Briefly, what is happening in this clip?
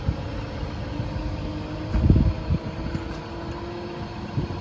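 Scania R480 wood-chip truck running steadily while its hydraulics lift the chip trailer's hinged roof lid open, with a steady whine that rises slightly in pitch.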